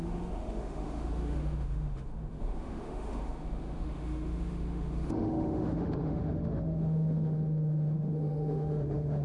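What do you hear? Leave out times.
A 1969 Camaro's big-block V8 exhaust as the car pulls away and accelerates, the engine note rising in pitch.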